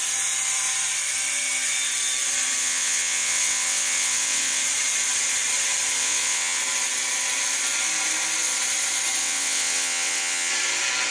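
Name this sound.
angle grinder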